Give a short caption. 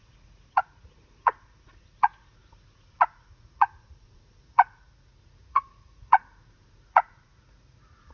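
Turkey clucks and yelps.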